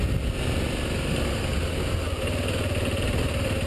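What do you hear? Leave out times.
BMW F650GS motorcycle engine running steadily while riding a rough dirt track, heard from an on-bike camera.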